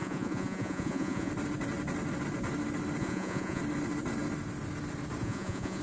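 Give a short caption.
Tractor running and turning a grain auger through its PTO driveline and gearbox, a steady mechanical drone with a held tone over it. The auger drive's bearing is worn, which the farmer sarcastically calls 'acceptable bearing clearances'.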